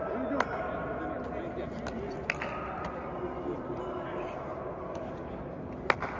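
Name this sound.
voices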